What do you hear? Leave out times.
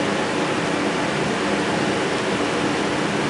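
Extraction fan running with a steady rushing noise and a faint low hum.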